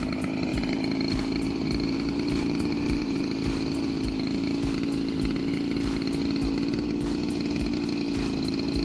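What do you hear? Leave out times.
Small two-stroke engine running steadily at speed while it turns an air-conditioner fan motor used as a generator.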